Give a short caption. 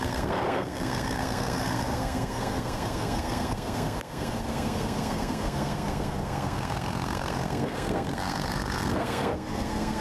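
Quad bike's engine running at road speed, its pitch drifting slowly up and down with the throttle, under a heavy rush of wind on the microphone.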